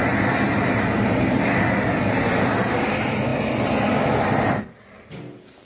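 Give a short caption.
Handheld gas torch running with a loud, steady hiss as its flame chars the surface of a wooden post for shou sugi ban.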